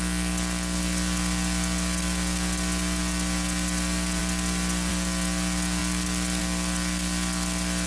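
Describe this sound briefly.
Steady electrical mains hum with a constant hiss, unchanging throughout: the noise of the playback and transfer chain under silent archival film.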